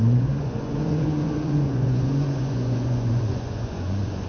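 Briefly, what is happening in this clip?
Yamaha WaveRunner personal watercraft engine running and revving up and down in pitch as it turns, over a steady wash of spray and wind noise.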